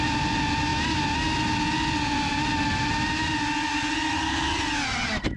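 FPV quadcopter's motors and propellers whining steadily at one pitch, then winding down and cutting off a little before the end, with a couple of knocks as it touches down.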